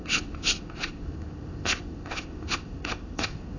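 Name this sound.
eyebrow razor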